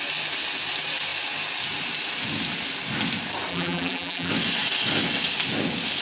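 Fish pieces shallow-frying in oil on a hot black griddle (tawa): a steady sizzling hiss that swells a little about four and a half seconds in.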